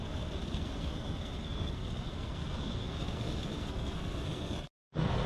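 Steady city street noise: a low rumble of road traffic with a thin, steady high-pitched tone above it. The sound cuts out completely for a moment about five seconds in.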